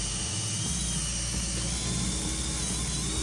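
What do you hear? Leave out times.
Power drill spinning a rubber sticker-remover (eraser) wheel against painted bodywork, running steadily as it rubs off old decal glue.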